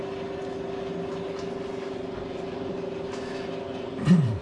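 Cincinnati No. 2 tool and cutter grinder's electric motor running with a steady hum and one constant tone, driving the belt-driven work head. About four seconds in, a brief louder low sound drops in pitch.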